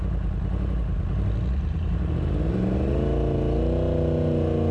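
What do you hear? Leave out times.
Yamaha R1 inline-four with a Graves aftermarket exhaust idling at a stop.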